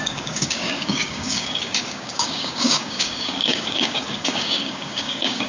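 A person chewing while eating fried rice and dried fish by hand, with irregular small clicks and taps of fingers against a plate.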